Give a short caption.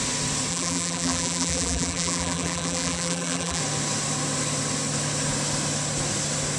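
John Deere combine with a stripper header running as it harvests wheat.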